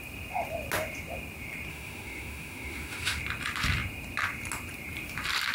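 A feral calico cat crunching dry cat kibble: faint, irregular crunches and clicks, thicker in the second half, with one sharp click about half a second in. A steady high cricket chirr runs underneath.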